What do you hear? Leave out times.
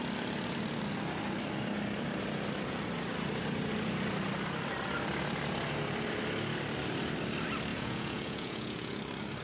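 Engines of several microstock race cars running on a dirt oval, a steady loud drone whose pitch wavers as the cars circle.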